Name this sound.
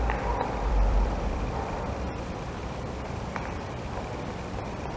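screwdriver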